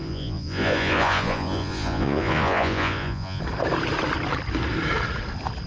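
Swamp water sloshing and swishing as a person wades through a duckweed-covered marsh, in irregular surges.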